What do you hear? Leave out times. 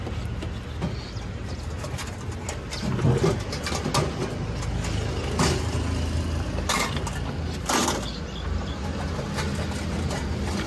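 Busy street ambience: a steady traffic rumble with a handful of sharp clinks and knocks scattered through it.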